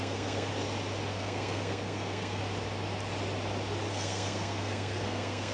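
Steady low hum under an even wash of room noise, with no distinct event: the hall's sound system and crowd ambience between acts.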